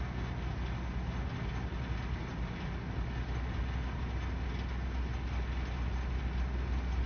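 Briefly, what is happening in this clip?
Steady low rumble of a boat's engine running under way, with a constant rushing hiss over it.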